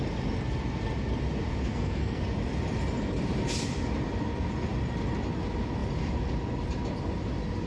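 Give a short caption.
Freight train's wagons rolling past steadily.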